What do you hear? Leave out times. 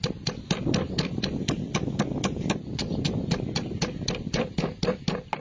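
A few sharp clinks of a metal spatula against a wok of simmering broth.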